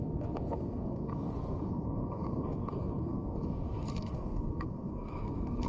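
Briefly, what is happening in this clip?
Steady low rushing of wind and sea on the microphone.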